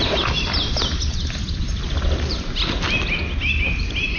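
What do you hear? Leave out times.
Water splashing as a hooked trout is played toward a landing net.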